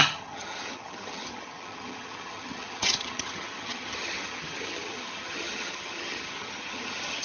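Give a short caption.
Water hissing and simmering in a hot frying pan.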